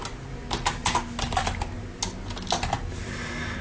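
Computer keyboard typing: a run of irregular key clicks, bunched mostly in the first three seconds.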